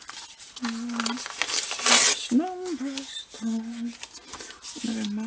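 Paper scraps being handled and a glue stick rubbed across paper, with scattered small taps and rustles and one louder, brief rustle midway. A few short hums or murmurs from the crafter come between them.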